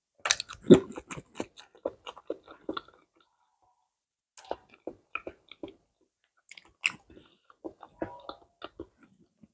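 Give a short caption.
A person chewing soft ripe banana.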